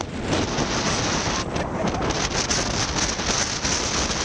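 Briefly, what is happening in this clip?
Strong wind buffeting the camera microphone: a loud, unbroken rushing noise with rapid gusty flutter.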